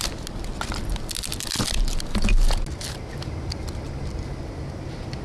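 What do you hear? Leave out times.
Dry twigs crunching and snapping as they are broken and laid into a dug fire pit.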